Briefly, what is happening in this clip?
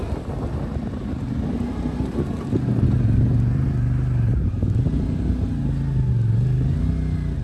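CFMOTO 450MT parallel-twin engine revving hard under load as the bike climbs a steep dirt slope with two riders aboard and traction control switched off.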